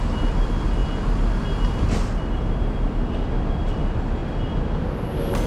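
Street traffic rumble, with a short hiss about two seconds in and a few sharp clicks near the end.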